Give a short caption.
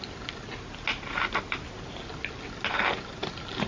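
Close-up eating sounds: chewing and wet mouth sounds of a soft, gooey cookie and ice cream, with a metal spoon scraping and tapping in the dish. Scattered sharp clicks.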